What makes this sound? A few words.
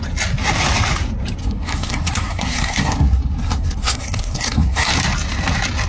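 potato chips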